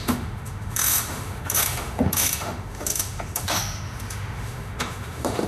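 Irregular clicks and light knocks of hand tools and fittings being worked on in a car's engine bay, about ten scattered over the few seconds, over a faint low hum.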